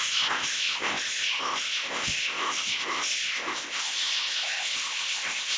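Packing tape being pulled rapidly off its roll as it is wound round and round a foam box: a continuous high ripping hiss with a faint uneven pulsing.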